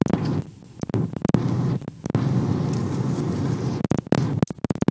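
Low, steady road and engine rumble heard inside a moving car, broken by scattered sharp clicks and knocks, the loudest about four seconds in.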